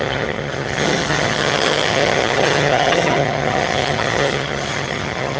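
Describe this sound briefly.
Ice hockey rink noise: skates scraping the ice in a steady rumble.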